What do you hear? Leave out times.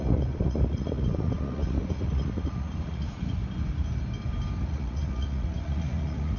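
An 81 class diesel locomotive hauling a container freight train past, its engine a steady low rumble.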